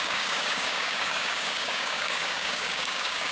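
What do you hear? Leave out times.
A whole turkey being lowered on a hook into the hot oil of a propane turkey fryer.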